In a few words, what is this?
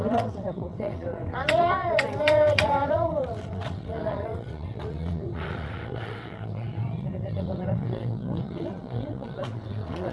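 vehicle engine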